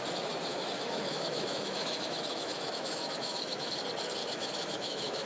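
Live-steam model narrow-gauge locomotive chuffing past with a rapid, hissy exhaust beat that grows louder about halfway through as it comes close. Steady hall background noise underneath.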